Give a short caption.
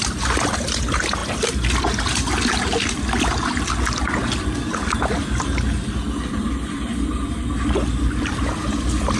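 Floodwater in a street gutter trickling and splashing.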